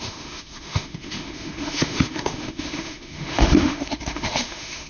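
Cardboard shipping box being opened by hand: scraping and rustling of the cardboard as the sealed flaps are worked loose, with scattered clicks and a louder rip or knock about three and a half seconds in.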